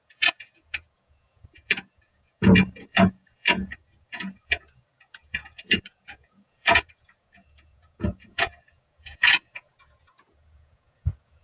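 Irregular metal clicks and knocks as the release fingers and pins of a John Deere 5310 clutch pressure-plate assembly are handled and seated by hand. A quick cluster comes about three seconds in, with single sharp clicks scattered through the rest.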